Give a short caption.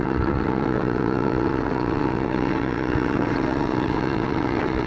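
Steady low hum of distant road traffic, with a few faint taps.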